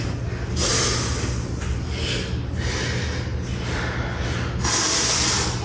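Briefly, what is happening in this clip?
A man's sharp, hissing breaths, forced out in time with one-arm kettlebell cleans.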